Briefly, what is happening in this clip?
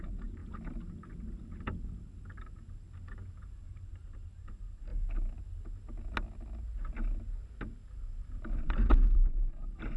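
Water slapping and splashing against the hulls of a radio-controlled Mini40 model trimaran, heard close to the water, over a steady low rumble of wind on the camera's microphone.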